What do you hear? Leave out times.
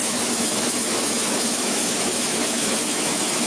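Spray foam insulation gun hissing steadily as it sprays foam onto the underside of a roof deck.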